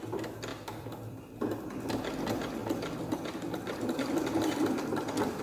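Electric domestic sewing machine running at a steady pace, stitching a seam through thick layers of upholstery fabric; it gets a little louder about one and a half seconds in.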